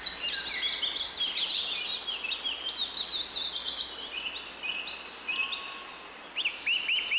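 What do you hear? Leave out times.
Birds chirping and singing in many quick, overlapping calls over a steady background hiss.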